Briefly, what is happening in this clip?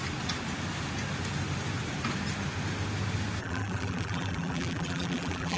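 Idling engines and passing road traffic make a steady low rumble.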